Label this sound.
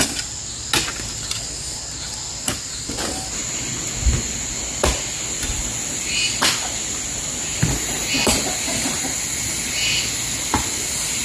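chopping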